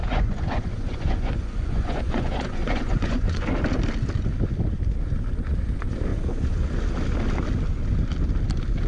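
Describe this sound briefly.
Wind buffeting the microphone of a camera on a mountain bike during a fast dirt-trail descent, a steady loud rumble, with the bike's rattles and knocks over rough ground throughout.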